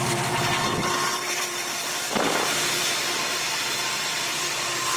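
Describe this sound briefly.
A freight train's diesel-electric locomotives passing close beneath, engines running loud over a steady rolling noise.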